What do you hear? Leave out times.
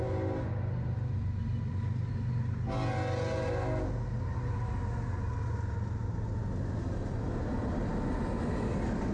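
BNSF freight train passing, led by GE diesel locomotives.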